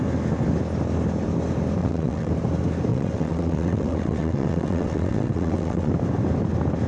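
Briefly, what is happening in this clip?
Motorcycle engine running at road speed, mixed with wind and road noise.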